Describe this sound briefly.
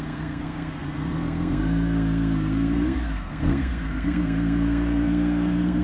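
A 2024 Triumph Street Triple 765 RS inline-three engine, fitted with a Racefit Growler full exhaust, pulling away at low speed.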